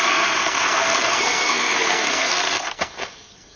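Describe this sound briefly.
Electric chainsaw running at full speed, cutting through a log, with a steady whine over the cutting noise.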